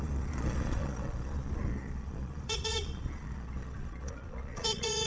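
X-torque 250 motorcycle engine running at low riding speed, with short horn toots about two and a half seconds in and again near the end.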